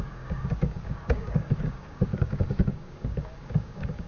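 Computer keyboard typing: a quick, irregular run of key clicks as a password is keyed in.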